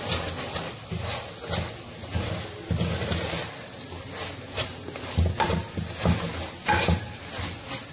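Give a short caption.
A spoon stirring and scraping chilli powder through hot oil in an earthenware clay pot, with a light sizzle of the spice frying.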